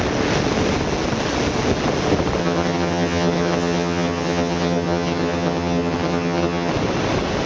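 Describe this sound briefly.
Motorcycle riding at road speed: a steady rush of wind on the microphone over the engine.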